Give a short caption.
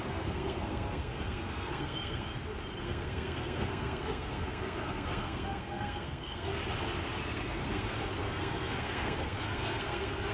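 Loaded steel coal gondolas of a freight train rolling past close by: a steady, loud rumble of steel wheels on the rails, with brief high wheel squeals a few times.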